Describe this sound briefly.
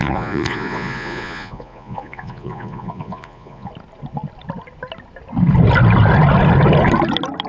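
Scuba diver breathing through a regulator underwater.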